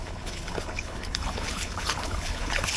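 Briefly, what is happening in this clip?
Bare feet and the wheels of a loaded hand cart wading through a shallow, muddy puddle: splashing and sloshing water that grows louder as they go.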